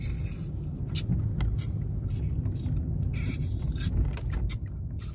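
Car cabin noise while driving: a steady low engine and road rumble, with scattered light clicks and knocks from inside the car.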